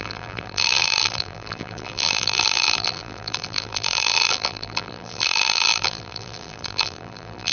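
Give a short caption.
Manual chain hoist hung from a tripod, its hand chain pulled in strokes.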